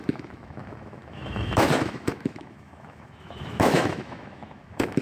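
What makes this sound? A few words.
fireworks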